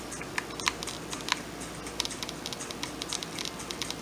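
Hot glue gun being worked against a crocheted yarn piece: scattered small clicks and soft crinkling from the gun and the handled yarn, a few sharper ticks in the first second and a half.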